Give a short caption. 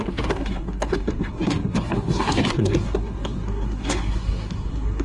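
Steady low hum of a boat motor, with clicks and rattles of a baitcasting reel being handled and cast.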